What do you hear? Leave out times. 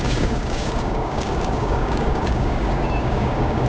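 Violent tornado winds buffeting the microphone.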